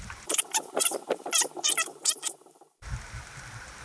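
Cactus chenille crackling as it is wrapped around a hook shank: a quick, quiet run of small scratchy crackles that stops shortly before the end.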